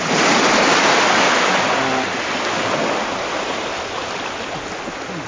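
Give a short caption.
A small wave breaking and washing up the sand in shallow surf.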